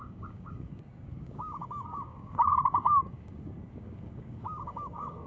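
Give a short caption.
Zebra doves cooing.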